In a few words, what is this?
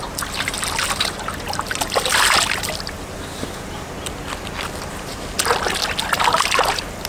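water splashing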